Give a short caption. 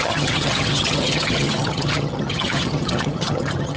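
Water dripping and sloshing around a wet cast net as it is lifted and handled in shallow river water.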